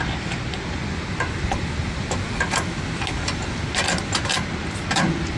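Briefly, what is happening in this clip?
Scattered light clicks and knocks of a hard plastic air cleaner base being pushed and seated onto the carburetor studs of a Predator 212 engine.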